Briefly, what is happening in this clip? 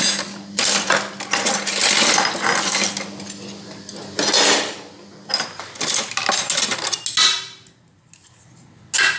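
Metal kitchen utensils (knives, tongs, a wire strainer, mixer beaters) clattering and rattling in irregular bursts with short pauses as they are taken out of a crowded drawer and set down on the counter.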